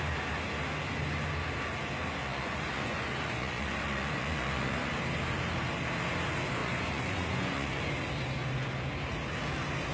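KSRTC bus under way, heard from inside: the diesel engine's steady low hum under continuous road and rattle noise.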